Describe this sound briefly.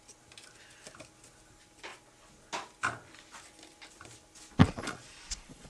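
Kittens playing in and around a wicker basket and a wire cage: scattered light taps, scratches and rustles of paws and claws.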